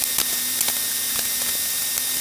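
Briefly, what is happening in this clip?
Handsaw cutting a wooden dowel held in a bench vise.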